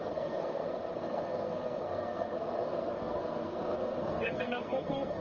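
Forced-air propane forge burner and its electric blower running, a steady rushing noise of flame and blown air. Air and propane have just been turned up together, which keeps the flame lit in the forge while it is not yet hot.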